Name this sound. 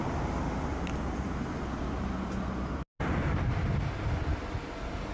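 bus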